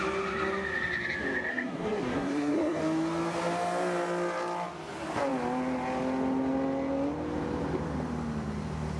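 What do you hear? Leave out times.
Street cars drag racing, engines at full throttle as they launch and accelerate hard down the strip. Each engine's pitch climbs, drops back at a gear change and climbs again.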